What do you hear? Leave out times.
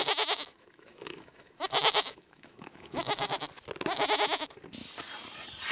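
Barbary sheep bleating.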